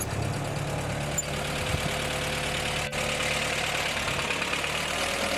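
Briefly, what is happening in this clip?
Willys CJ6 engine running just after start-up and driving the PTO winch in gear.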